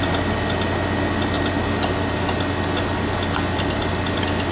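A quick double mouse click, then faint irregular ticking over a steady low hum from the computer, with one more click about three and a half seconds in.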